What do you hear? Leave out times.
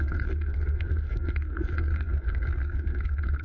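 Mountain bike riding over a snowy trail, heard from a camera mounted on the bike.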